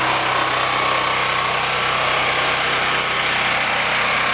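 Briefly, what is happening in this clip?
A portable gasoline generator's engine running on charcoal wood gas (producer gas) from a gasifier, with a steady, even hum that marks a stable run on the gas.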